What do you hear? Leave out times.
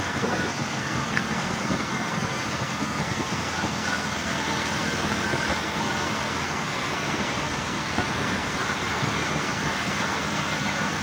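Steady road and engine noise of a vehicle travelling along a city road.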